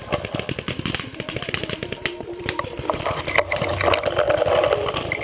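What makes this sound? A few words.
brush rustling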